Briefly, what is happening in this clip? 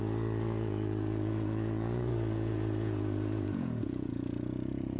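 Dirt bike engine running on a newly fitted carburetor, its speed changing a few times.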